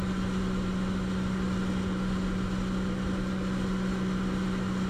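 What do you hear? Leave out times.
Jet ski engine running at a steady, unchanging pitch, held at constant throttle, with a rough rushing noise beneath it.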